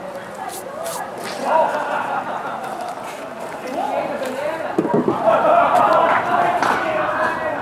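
Wooden hive boxes knocking as they are handled and set back in place, loudest in a quick cluster of knocks about four and a half seconds in, with indistinct talk underneath.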